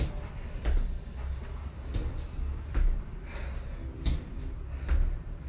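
Dull thuds on the floor from someone exercising, coming in pairs about every two seconds.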